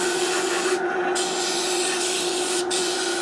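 Bench disc sander running with a steady hum while a small dark hardwood strip, the insert for filling a guitar bridge's saddle slot, is pressed against the disc in three passes. Each pass is a second or more of sanding hiss, with short breaks between them.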